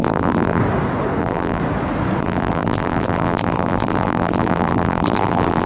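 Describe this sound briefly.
Steady rumble of passing vehicles, with a few faint sharp clicks.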